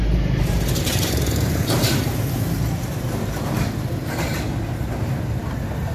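A steady low mechanical hum, with a few sharp metal clicks and taps from hand tools working on a small motorcycle engine.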